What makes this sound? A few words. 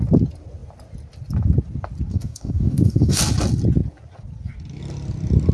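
motor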